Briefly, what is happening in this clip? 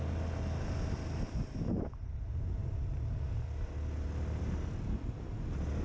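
Motorcycle riding: the engine runs continuously under way, with wind rushing over the microphone.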